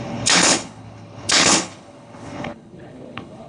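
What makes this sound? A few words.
electric drill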